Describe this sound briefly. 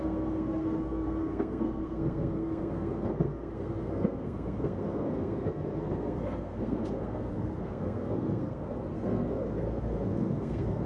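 Osaka Metro 66 series subway train running: a steady rumble of wheels on rail.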